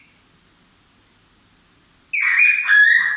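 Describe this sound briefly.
Cockatiel whistling an imitation of a mobile phone ringtone.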